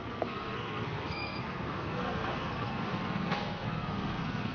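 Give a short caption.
Steady background noise and low hum.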